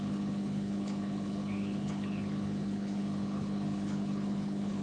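A steady low machine hum, with faint ticks about once a second and a faint whistle that rises and falls about two seconds in.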